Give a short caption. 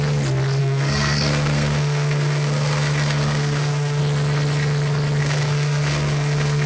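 Small boat's engine running loud and close while under way.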